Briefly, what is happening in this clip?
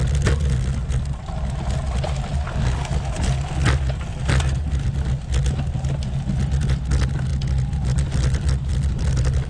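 Bicycle rattling and rumbling over rough cobblestones: a dense, steady, loud rumble with constant rapid clattering jolts as the wheels hammer across the stones.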